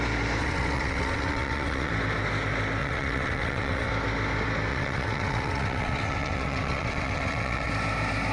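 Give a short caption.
Tractor-driven wheat thresher running steadily: the Ghazi 65 hp tractor's diesel engine turning the thresher, with a steady low hum under the noise of the threshing drum and fan.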